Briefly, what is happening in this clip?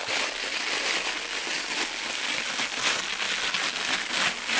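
Velcro strips being peeled apart by hand.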